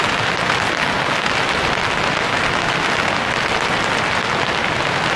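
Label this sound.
rain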